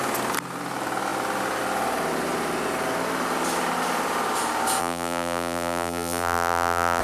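Spin-dryer motor of a Sharp twin-tub washing machine running with a steady hum, with no knocking: the repaired spin tub is running normally. A sharp click comes about half a second in.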